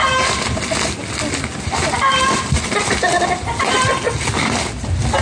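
Chickens clucking in several short calls, with a few sharp knocks and rustles among them.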